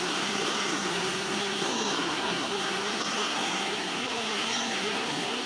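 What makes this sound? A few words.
engine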